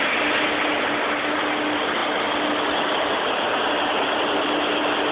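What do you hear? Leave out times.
Fire truck engines running steadily at the scene, loud and constant.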